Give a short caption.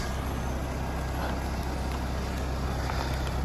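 Mahindra Thar's engine running steadily at low revs as the 4x4 crawls down a rough dirt track, a low drone.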